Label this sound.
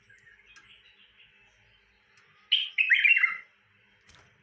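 bulbul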